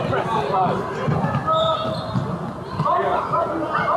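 A futsal ball thudding on a hardwood indoor court as it is kicked and bounces, a few knocks, the sharpest about a second in, with voices calling out in the hall.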